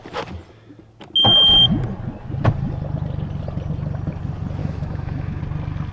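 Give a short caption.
Outboard motor being started: a few knocks.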